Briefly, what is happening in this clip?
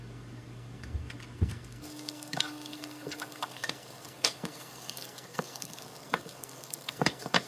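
Egg frying with a light sizzle in a rectangular omelette pan while a spatula taps and scrapes against the pan as the rolled omelette is turned and shaped, in short sharp clicks.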